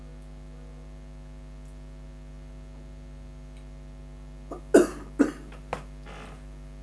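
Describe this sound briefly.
Steady electrical mains hum, broken by a few short sharp sounds.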